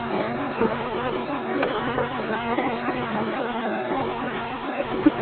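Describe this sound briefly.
Steady rush of water and wind noise on the water, with a few faint knocks.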